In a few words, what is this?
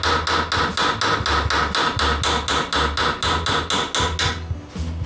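hammer and chisel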